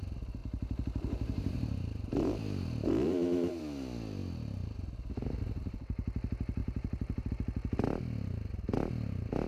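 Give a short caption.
Husaberg FE 390 four-stroke single-cylinder engine idling through an FMF Q4 muffler with its spark arrestor removed, blipped over and over.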